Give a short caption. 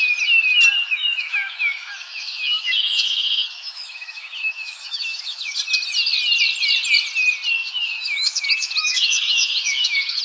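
Several songbirds chirping continuously, with many quick, overlapping calls and trills.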